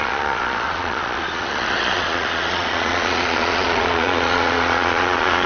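Diesel locomotive running as it approaches, its engine a steady low rumble with a few steady whining tones above it, growing gradually louder.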